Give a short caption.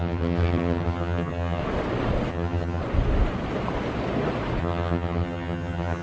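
Sea water washing around at an inlet's rock jetty, with wind gusting on the microphone.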